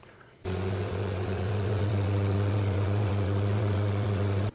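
Boat's outboard motor running steadily at speed as the boat travels across the lake, a strong low hum with a rush of wind and water over it. It cuts in abruptly about half a second in and stops abruptly near the end.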